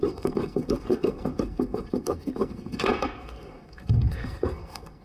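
A T25 Torx hand driver clicking quickly and evenly, about five clicks a second, as it undoes the small screws of a car's rear light cluster. There is a louder click near the three-second mark and a low thump about a second later.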